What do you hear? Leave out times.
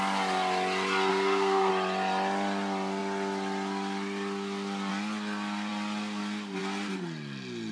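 Off-road 4x4's engine held at high, steady revs under load on the uphill climb, wavering slightly.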